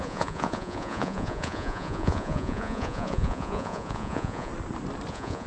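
Horses walking on a dirt trail: scattered hoof strikes and tack clicks, with indistinct voices of nearby riders.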